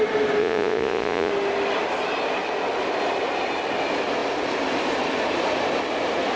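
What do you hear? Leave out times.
Freight train passing at speed.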